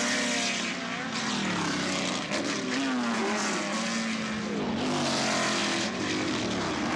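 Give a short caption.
Historic open sports racing cars, big-banger V8s among them, passing one after another at racing speed. The engines rev up and down through gear changes, and each one drops in pitch as it goes by.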